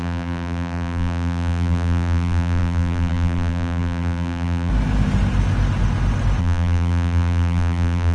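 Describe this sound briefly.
Massey Ferguson 385 tractor's diesel engine running steadily under load, powering a wheat thresher through its PTO.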